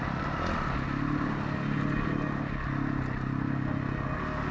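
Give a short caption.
Kawasaki dirt bike engine running at a steady, moderate speed while riding, heard on board from the rider's own bike, with only small changes in pitch.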